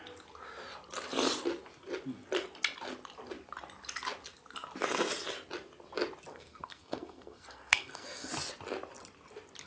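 Close-miked chewing and wet mouth sounds of two people eating finger-millet dhido and chicken curry with their hands, with many irregular smacks and clicks.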